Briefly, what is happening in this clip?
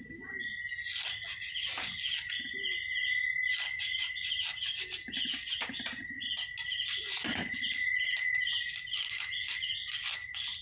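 Night insects, crickets among them, trill steadily at several high pitches. Over them come scattered sharp snaps and rustles from leafy vegetable stems being cut and torn by hand with a knife over a plate.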